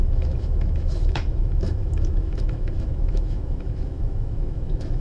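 Pen writing on a sheet of graph paper: faint scratches and small taps of the pen tip, with one sharper tick about a second in, over a low steady hum.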